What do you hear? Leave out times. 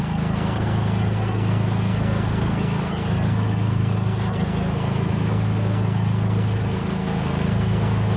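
Miniature park railway train rolling through a tunnel.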